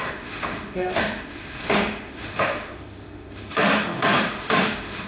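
Knife slicing through a raw cabbage: about ten irregular cutting strokes, the loudest three coming quickly together a little under three and a half seconds in.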